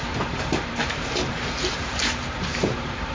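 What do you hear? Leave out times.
A stack of vinyl records being slid back into a record shelf.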